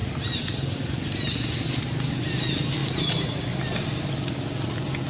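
Steady low hum of a running engine, with short high chirps scattered over it.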